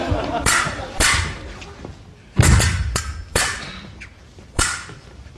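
Stage swords clashing in a fencing duel: about eight sharp metallic clashes at an uneven pace, some in quick pairs, the heaviest a little under halfway through.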